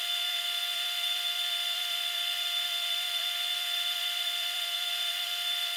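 A steady high-pitched electrical whine over hiss, which cuts off abruptly near the end and gives way to a lower, steady hum.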